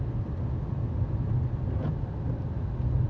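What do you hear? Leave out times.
Steady low rumble of a car's engine and tyres on a snow-covered road, heard from inside the cabin.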